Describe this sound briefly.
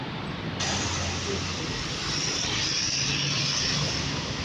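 City buses and traffic passing on a busy avenue.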